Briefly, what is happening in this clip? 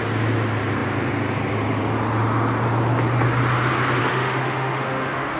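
Steady rush of distant traffic noise, swelling and fading.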